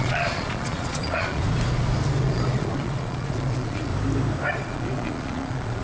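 Scottish terrier puppies playing and giving three short, high yaps: one near the start, one about a second later, and one a little past the middle.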